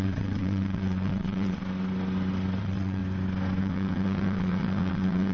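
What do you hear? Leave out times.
Cabin drone of a Beechcraft King Air's twin PT6A turboprops in flight: a loud, steady, low engine-and-propeller hum.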